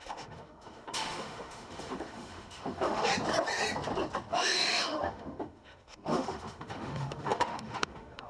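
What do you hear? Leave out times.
Feral hog squealing, along with the metal cage trap and livestock trailer rattling and clanking as the hog is moved from the trap into the trailer.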